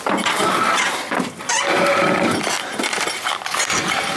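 A few sharp knocks and rattles as a railcar's wooden door is worked open, with shuffling footsteps going inside.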